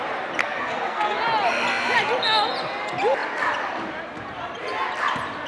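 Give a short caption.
A basketball being dribbled on a hardwood gym floor, its bounces sounding over a steady babble of crowd voices echoing in the gym.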